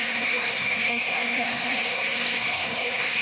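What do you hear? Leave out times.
Random orbital sander running with a constant whine, its pad rubbing over the primed surface of a car fender.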